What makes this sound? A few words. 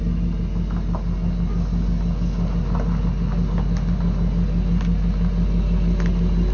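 truck engine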